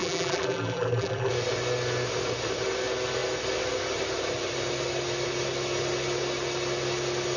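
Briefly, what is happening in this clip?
Denzel ECS-2700 electric garden shredder switched on and running empty: a steady, loud motor hum that starts suddenly.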